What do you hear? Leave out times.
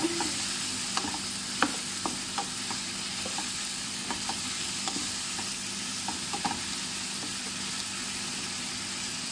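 Chicken and vegetables sizzling in a nonstick wok while a spatula stirs them, with scattered clicks of the spatula against the pan.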